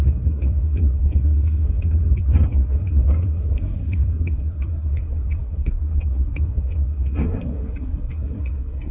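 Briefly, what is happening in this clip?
Steady low rumble of a car driving, heard from inside the cabin.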